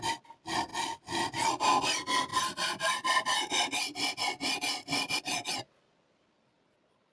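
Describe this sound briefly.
A CBN sharpening stone on the guided arm of a KosiM knife sharpener, rasping in rapid back-and-forth strokes along a clamped VG-10 steel blade. It runs in two long bouts, one for each side of the blade.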